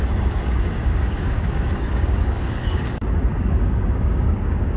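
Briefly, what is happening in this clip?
Steady low outdoor rumble with a hiss over it.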